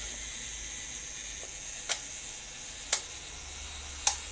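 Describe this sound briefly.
Leica M2's clockwork self-timer running with a steady whirr.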